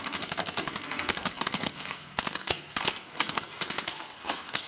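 Paintball markers firing in rapid strings of shots, with short pauses between the strings.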